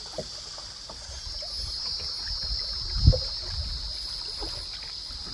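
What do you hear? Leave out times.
Water slapping and wind bumping around a small boat, with a steady high hiss, while a spinning-rod lure is retrieved.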